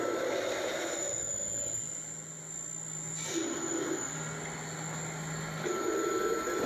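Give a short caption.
Peanut butter colloid mill running while it grinds peanuts into paste: a steady high whine over a low hum, with mid-range grinding noise that comes and goes.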